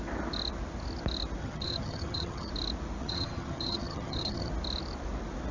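Crickets chirping in short, even chirps at two slightly different high pitches, about two a second. A single sharp click sounds about one and a half seconds in.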